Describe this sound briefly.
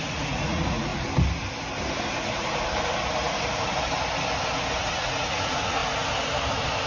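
Carpet extraction wand spraying and sucking water out of carpet: a steady rushing hiss of suction with a machine drone under it, dipping briefly a few times between strokes. This is the extraction pass that lifts a red-wine stain.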